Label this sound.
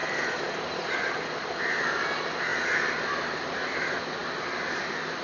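train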